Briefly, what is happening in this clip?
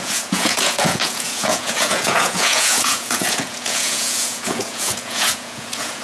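Cardboard shipping box wrapped in plastic film being cut and opened by hand: the plastic wrap crinkling and tearing, a small box cutter scraping along the taped seams, and the cardboard flaps being pulled back. It comes as scattered crackles and clicks.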